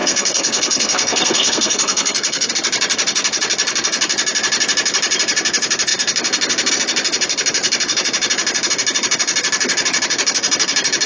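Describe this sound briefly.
Direct-push soil drill rig's percussion hammer driving steel probe rods into the ground.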